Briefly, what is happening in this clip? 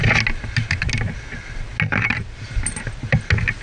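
Tree-climbing gear in use on a rope ascent: irregular metallic clinks and clacks from the climbing hardware, with rope and gloves rustling and scraping on bark, and a few sharper clacks along the way.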